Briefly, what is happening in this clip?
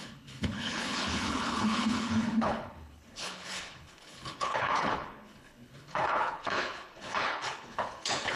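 A Chevrolet Nova's front coil spring and lower control arm being worked loose by hand.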